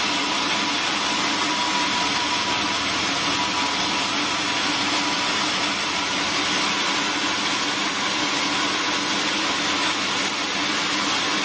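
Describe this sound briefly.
Large band sawmill running steadily, its blade sawing lengthwise through a squared timber to cut off boards. It makes a loud, even machine noise with a steady hum.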